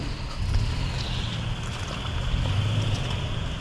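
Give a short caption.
Pickup truck engines working through deep mud, the engine note swelling and falling.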